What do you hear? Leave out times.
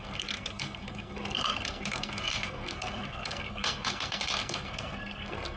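Marbles rolling and rattling through a plastic tube-and-funnel marble run, clicking against the track and circling in the funnels, over a steady low hum.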